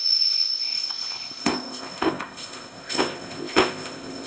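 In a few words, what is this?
insects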